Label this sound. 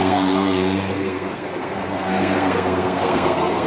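car engine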